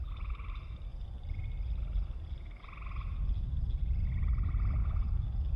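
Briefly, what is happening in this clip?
A chorus of frogs calling.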